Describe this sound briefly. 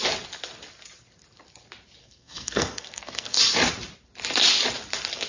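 Thick pink clay slime being stretched, squeezed and poked by hand, crackling and squishing in irregular bursts with brief pauses between them.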